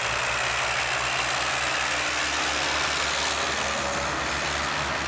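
Two Zetor diesel tractors driving flat out uphill side by side, their engines running loud and steady with a low, rapidly pulsing throb.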